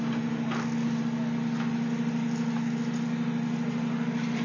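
Capitol Machine Model 70 insulation blowing machine running with a steady hum, blowing loose fiberglass through the hose into a netted wall cavity.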